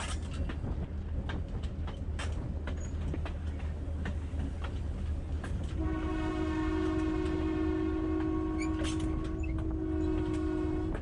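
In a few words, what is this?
train horn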